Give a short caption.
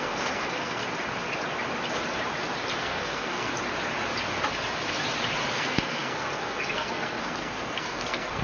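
Heavy rain falling steadily: a dense, even hiss with scattered sharp drop ticks.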